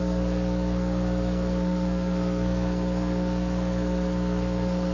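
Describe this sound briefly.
Steady, low-level electrical hum on the audio feed, made of several steady pitches over a faint hiss.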